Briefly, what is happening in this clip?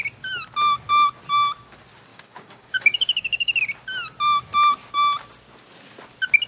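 A series of bird-like calls. First come clear whistled notes, some falling in pitch and some held in short groups of three.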